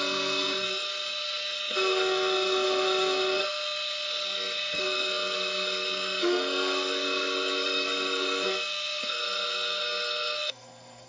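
Milling machine spindle with an end mill cutting an angled face into an aluminium block: a steady whine of several tones that shifts in pitch every second or two. It stops suddenly near the end.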